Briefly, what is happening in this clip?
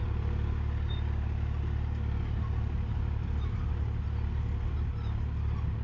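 Swaraj 963 FE tractor's three-cylinder diesel engine running steadily under load at low revs, under 1500 rpm, while pulling an 18-disc harrow through the soil.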